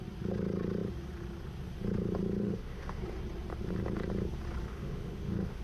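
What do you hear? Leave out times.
Domestic cat purring steadily.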